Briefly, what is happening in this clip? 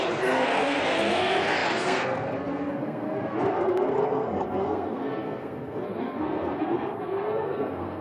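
Drift cars' engines revving hard, their pitch rising and falling again and again, over the hiss and squeal of tyres sliding sideways through a corner.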